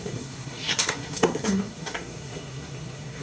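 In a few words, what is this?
clicks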